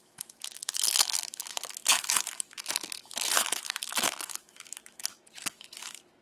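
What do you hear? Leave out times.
Scattered light rustles and clicks of cards being handled.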